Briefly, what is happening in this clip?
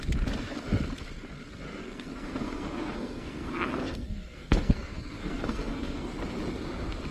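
Mountain bike descending a rough dirt trail: a steady rushing of tyre and air noise with rattling, and several sharp knocks as the bike hits bumps and rocks.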